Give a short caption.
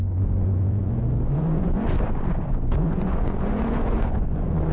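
Historic rally car engine at full effort on a stage, heard from inside the car.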